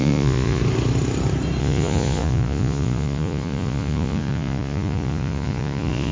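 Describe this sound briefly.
Street traffic: motorcycle engines running steadily as motorbikes and a car pass close by.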